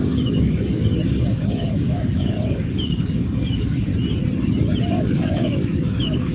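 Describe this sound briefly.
Outdoor animal chorus.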